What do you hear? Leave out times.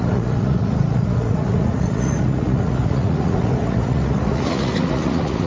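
Traffic noise heard from a moving scooter in dense traffic: a steady low rumble of engines and road noise.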